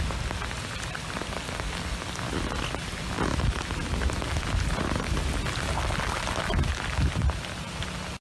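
Heavy rain falling on floodwater, a steady hiss dotted with the patter of individual drops, with a few short low thumps. The sound cuts off abruptly near the end.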